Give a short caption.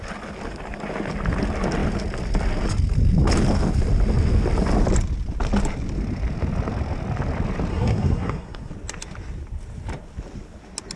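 Mountain bike being ridden on a dirt trail, heard from a camera on the rider: wind rushing over the microphone and tyres rolling.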